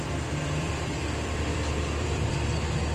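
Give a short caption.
John Deere 7820 tractor's six-cylinder diesel engine running steadily under load, heard from inside the cab, as it pulls a Dalbo Powerroll 1230 roller over stubble. It makes an unbroken low drone with a constant rumble over it.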